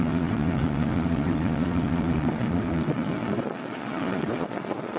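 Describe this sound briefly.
The Ford eight-cylinder gas engine of a 1973 Ford F700 grain truck running.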